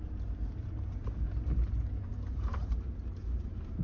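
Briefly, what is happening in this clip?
Suzuki Jimny engine running steadily, heard from inside the cabin as the car crawls along a rough dirt track, with frequent rattles and knocks from the body and loose items over the bumps.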